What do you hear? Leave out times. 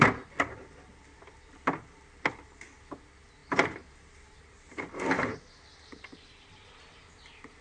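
Handling noise from a cordless inspection camera and its cable over a hard plastic carrying case.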